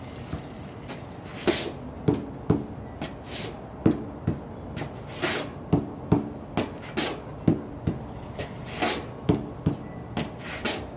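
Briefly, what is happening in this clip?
Ugg sheepskin boots tapping and scuffing on a concrete floor.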